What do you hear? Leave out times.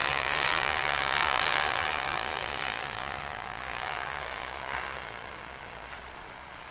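Airbus A350-900's Rolls-Royce Trent XWB turbofans at takeoff thrust during the takeoff roll: a loud, steady jet roar with a high whine.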